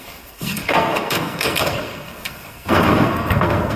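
Sheet-metal handling at a car door: Cleco pliers and a Cleco fastener clicking against the door panel, a run of sharp metallic clicks, then a louder clunk near the end as the door shifts, with rattling after it.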